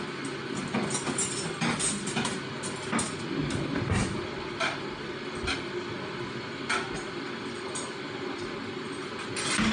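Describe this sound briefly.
Kitchen things being handled.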